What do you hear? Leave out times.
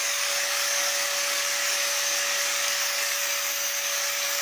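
Electric angle grinder with a thin cutting disc running and grinding the bitting profile into a metal key blank.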